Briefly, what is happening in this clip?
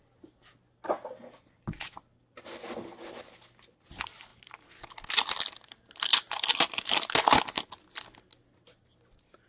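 Wrappers on a box of SP Authentic hockey card packs being torn open: plastic tearing and crinkling in irregular bursts, with small clicks and taps of handling between them.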